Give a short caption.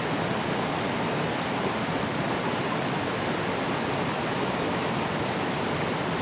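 Forest stream running over rocks and small cascades: a steady, even rush of water.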